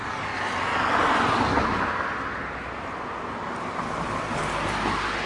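Cars passing on the street: tyre and engine noise swells to a peak about a second in and fades, then a second, weaker pass near the end.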